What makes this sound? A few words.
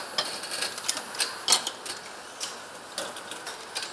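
metal parts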